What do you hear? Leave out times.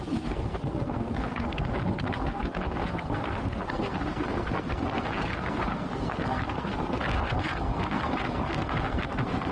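Moving passenger train heard from outside the coach: wind buffeting the microphone over the steady rumble and clatter of the wheels on the rails.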